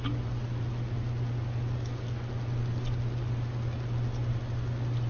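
A few faint, light clicks as fingers handle an electric drive motor's shaft bearing and its plastic cap, over a steady low hum.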